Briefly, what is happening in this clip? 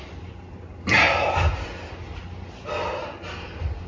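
A man's hard exhales from exertion during alternating V-ups.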